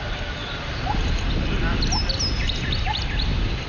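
Birds chirping repeatedly in short rising calls over a loud, steady low rumbling noise from the field recording.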